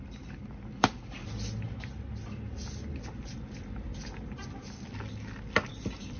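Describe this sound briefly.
Kitchen handling sounds over a low steady hum: four sharp clicks and taps spread through, as sesame oil and sesame seeds go into a ceramic bowl of mashed tofu and spinach.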